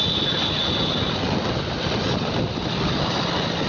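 Motorcycle riding at road speed: wind rushing over the microphone, with the engine running steadily underneath.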